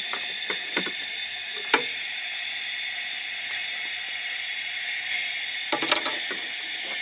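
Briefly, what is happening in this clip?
Mongoose car alarm siren giving off a steady static-like hiss.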